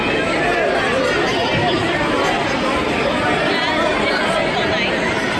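Crowd chatter: many people talking at once in overlapping babble, at a steady level with no single voice standing out.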